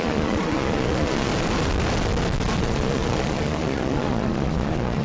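A pack of winged sprint cars racing on a dirt oval, their V8 engines running loud and overlapping, the pitch wavering up and down as the cars pass close by.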